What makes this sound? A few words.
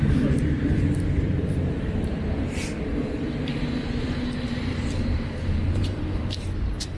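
vehicle engine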